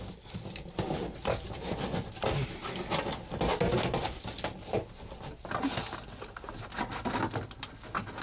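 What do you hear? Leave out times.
Flexible aluminium foil dryer duct crinkling and rustling as it is pushed and twisted by hand onto a metal vent collar, with irregular knocks and thunks against the sheet-metal vent box.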